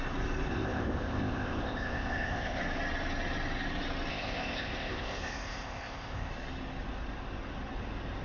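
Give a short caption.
Scania G400 tractor unit's 400 bhp turbocharged Euro 5 diesel engine idling steadily.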